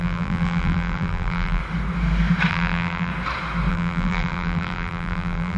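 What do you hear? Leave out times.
Indoor ice hockey rink during play: a steady low rumble with a hiss of distant skating and a few sharp clacks from sticks and puck.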